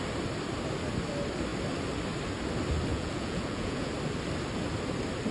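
Swollen, muddy river in flood rushing and churning over rapids: a loud, steady rush of water with no let-up.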